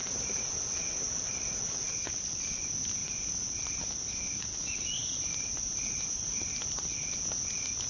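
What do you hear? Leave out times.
Crickets and other night insects chirping.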